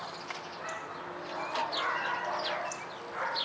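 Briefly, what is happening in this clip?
Many birds chirping with short, scattered calls, over a steady outdoor hiss. A few sharp clinks come from food being set on the wire grate of a charcoal grill.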